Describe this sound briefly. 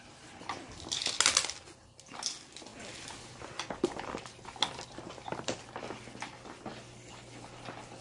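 A puppy working a plastic treat-puzzle toy with its nose: scattered light plastic clicks and knocks as the blue cylinders are pushed and turned on their frame.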